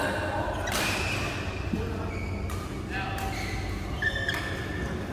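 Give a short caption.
Badminton rackets striking a shuttlecock during doubles rallies: sharp, irregular smacks.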